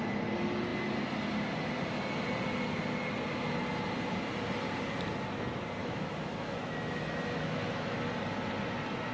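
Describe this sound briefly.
Case IH combines driving past, their diesel engines running steadily with a high whine over the engine note.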